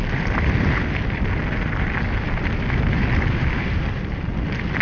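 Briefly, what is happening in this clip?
Mountain bike tyres rolling fast over a gravel forest trail, with wind buffeting the action camera's microphone as a steady low rumble and hiss. A few small ticks from stones and bike rattle come through.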